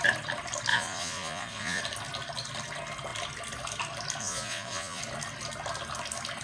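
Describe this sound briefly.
A kitchen faucet running a thin, steady stream of water into a stainless steel sink.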